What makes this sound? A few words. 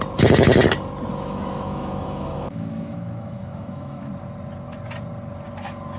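impact wrench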